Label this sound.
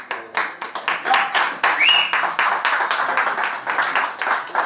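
applause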